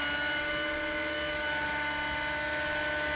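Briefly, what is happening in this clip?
Model helicopter's OS 50 Hyper nitro engine, fitted with a Hatori performance muffler, running with the main and tail rotors of a T-Rex 600 Nitro Pro in flight.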